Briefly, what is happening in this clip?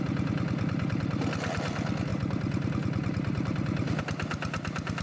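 Two-wheel hand tractor's single-cylinder diesel engine running under load as it works a flooded rice paddy.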